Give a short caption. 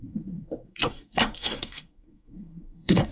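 Small neodymium magnet balls clicking sharply against one another as blocks of them are handled and snapped together, in quick runs of several clicks with short pauses between, and quieter rubbing between the runs.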